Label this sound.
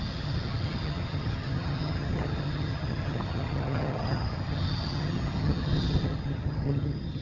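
freight train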